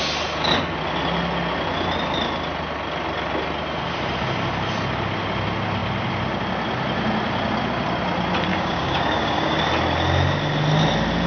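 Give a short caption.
Cabover semi-truck's diesel engine running under way.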